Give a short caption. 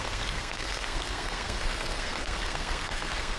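Steady rain falling, a continuous hiss dotted with many small ticks of individual drops.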